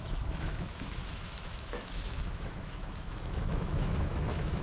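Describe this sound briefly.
Banana slices sizzling and bubbling in a rum sauce in a frying pan over a wood fire, a steady crackly hiss with a low rumble underneath.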